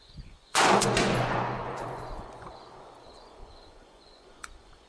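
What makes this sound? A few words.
rifle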